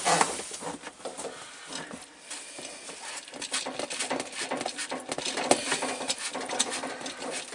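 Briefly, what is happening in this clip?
A run of small plastic scrapes and clicks as a hand grips and works the slip nut on a black plastic sink drain trap.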